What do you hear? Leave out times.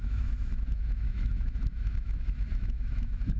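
Jeep Patriot driving slowly along a wet, rutted dirt road: a steady, even rumble of engine, tyres and wind buffeting the microphone.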